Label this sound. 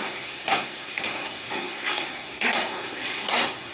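spatula and pan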